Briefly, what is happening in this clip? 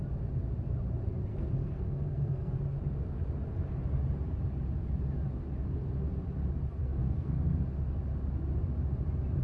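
Steady engine and road rumble from inside the cabin of a Suzuki Ertiga driving slowly through traffic.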